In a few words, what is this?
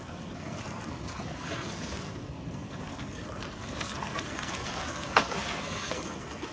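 river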